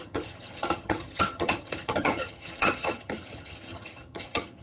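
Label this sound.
stirring pan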